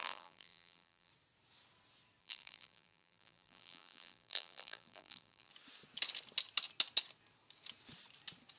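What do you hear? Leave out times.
Light, quick clicking and tapping of plastic dolls and dollhouse parts being handled, in three short flurries with quiet gaps between.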